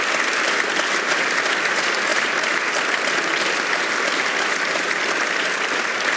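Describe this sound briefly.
Large audience clapping in a long standing ovation: dense, steady applause at an even level throughout.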